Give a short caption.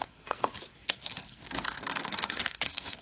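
Cardboard packaging rustling, crinkling and scraping as a tight-fitting deck of playing cards is worked out of its box by hand, with many small clicks and taps.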